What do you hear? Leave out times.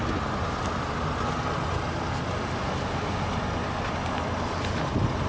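Suzuki Carry kei truck's small three-cylinder engine idling steadily, a low even hum.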